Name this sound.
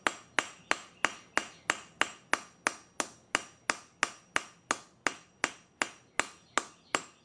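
hammer on anvil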